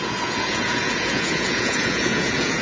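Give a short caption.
Diesel-hauled passenger train passing close by.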